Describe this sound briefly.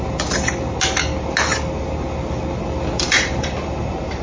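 White plastic rice spoon tapping and scraping against a nonstick pan while spreading boiled rice.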